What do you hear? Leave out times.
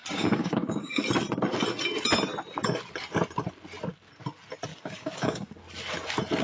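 Metal hand tools (wrenches and pliers) clattering and clinking against each other as they are shaken out of a cloth bundle onto a tray, in repeated bursts over most of the stretch.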